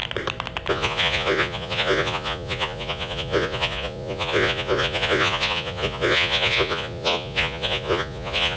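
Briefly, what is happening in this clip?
Continuous fast typing on a Mode 80 mechanical keyboard with lubed Lavender switches in an FR4 plate, gasket-mounted and foam-filled: a steady stream of muted key strokes broken by a few short pauses. The builder thinks the muted sound may come from too much foam in the build.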